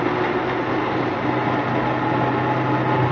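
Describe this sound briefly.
Electric countertop blender running at steady speed, its motor whirring as the blades purée plum pieces in water into juice.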